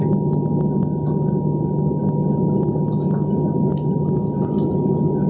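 Steady cabin drone inside a parked Boeing 737-800 with the air-conditioning running, carrying a constant high-pitched whine and a few faint clicks.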